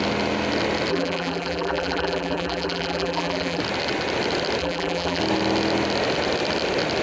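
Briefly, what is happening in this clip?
Buell 1125R motorcycle's V-twin engine running at speed, its note rising and falling with the throttle, under heavy wind rush on the microphone.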